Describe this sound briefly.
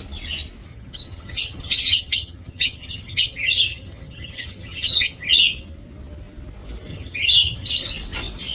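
A flock of lovebirds chirping.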